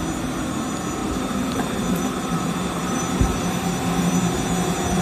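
Iyotetsu 2100-series electric tram at the platform, its onboard electrical equipment giving a steady low hum that grows a little louder in the second half.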